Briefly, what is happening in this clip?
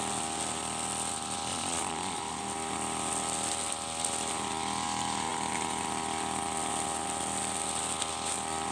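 Backpack brush cutter's engine running steadily at high speed while its trimmer head cuts grass.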